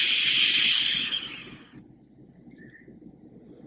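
A long draw on a vape: air hissing through the Sense Blazer Mini tank's airflow as the coil fires, fading out about one and a half seconds in.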